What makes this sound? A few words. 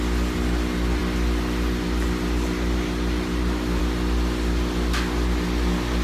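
electric fan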